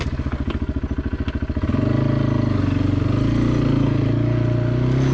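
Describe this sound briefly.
Kawasaki ATV (four-wheeler) engine running under load while climbing, its revs rising and falling.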